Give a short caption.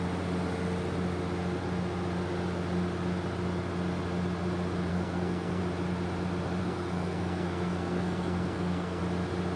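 Cummins QSK23-G7 inline-six diesel engine of a 750 kW generator set running steadily at its rated 1800 rpm, unloaded on a test run. A constant deep hum with an even roar over it, no change in speed.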